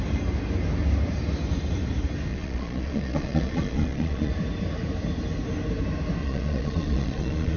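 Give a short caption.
Long freight train's cars rolling past close by, steel wheels clattering steadily over the rails.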